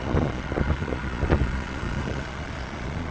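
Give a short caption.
Wind buffeting the microphone of a moving motorbike, with the bike's engine running underneath in a steady rumble.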